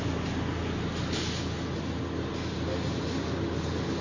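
Steady low mechanical hum and rumble of kitchen machinery, with a brief higher hiss about one and a half seconds in.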